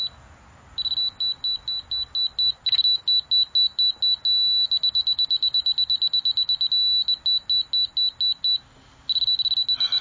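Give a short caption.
Laser level receiver on a grade rod beeping in a single high tone, the rapid beeps speeding up and slowing as the rod is moved through the rotating laser beam, with brief breaks. Several times the beeps merge into a steady tone, the receiver's signal that it is on grade.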